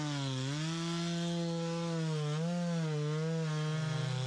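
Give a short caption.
Gas chainsaw running at high speed, cutting into a large tree trunk. The engine note holds steady for long stretches.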